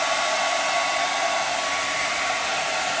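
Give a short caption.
Handheld blow dryer running steadily on heat, a continuous rush of air with a thin steady whine.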